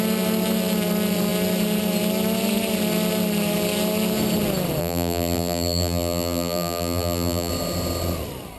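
DJI F450 quadcopter's motors and propellers running with a steady multi-tone buzz as it hovers low. About four and a half seconds in, the pitch falls as it sets down in the grass. Near the end the motors cut and the sound dies away.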